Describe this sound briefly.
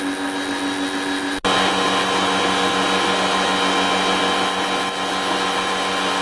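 Vertical milling machine running.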